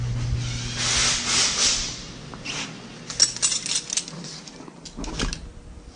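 Metal wrenches clinking against each other as they are picked up off a rubber floor mat, a cluster of sharp clinks about three seconds in and a few more near five and a half. A short hiss comes about half a second in.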